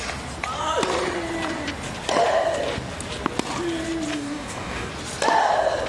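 A tennis serve and rally: a racket strikes the ball about five times, roughly a second apart, and a player grunts with several of the shots. The first grunt, on the serve, falls in pitch.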